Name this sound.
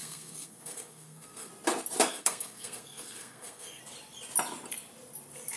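spoon and pan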